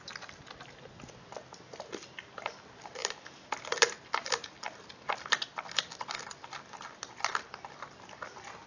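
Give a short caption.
American Pit Bull Terrier chewing and gnawing a raw turkey drumstick, with irregular sharp crunches and cracks.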